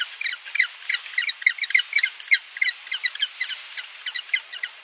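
Penguins calling: a rapid, overlapping run of short squawks, several a second, each a quick falling note.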